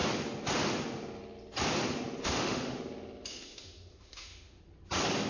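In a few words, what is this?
pistol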